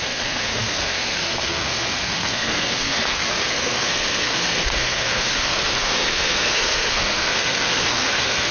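Steady splashing rush of water spilling from a small rock waterfall into a swimming pool, growing a little louder as the pan moves closer.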